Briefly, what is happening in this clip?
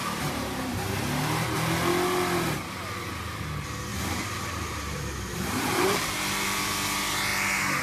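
A big SUV's engine revving hard again and again, its pitch climbing and falling in several surges. The SUV is straining against a tow truck's wheel lift that holds its rear end up.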